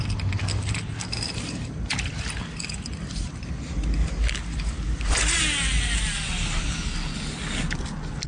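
Baitcasting reel on a cast: a sharp click, then about three seconds of the spool whirring and falling in pitch as line pays out, and a click near the end as the reel is engaged.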